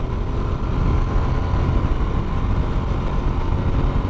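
TVS Apache RTR 160 motorcycle's single-cylinder engine running steadily while riding, under steady wind noise on the microphone.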